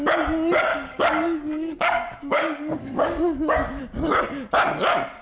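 Puppies barking repeatedly, about two sharp barks a second.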